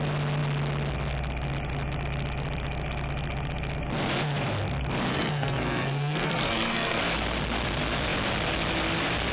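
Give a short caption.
Sand rail dune buggy engines at a hillclimb.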